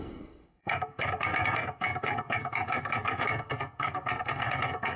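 The tail of a whoosh fades out. After a short gap come rapid typewriter keystrokes clattering at about seven a second, with a brief break about three and a half seconds in.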